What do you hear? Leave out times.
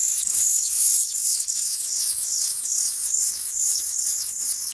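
European pied flycatcher nestlings begging in the nest with short, very high-pitched peeps.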